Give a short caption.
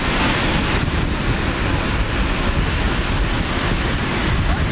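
Ocean surf breaking and washing in, with wind buffeting the microphone as a steady noise heaviest at the low end.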